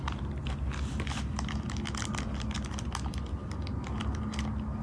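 A rapid, irregular run of light clicks and crackles over a steady low hum.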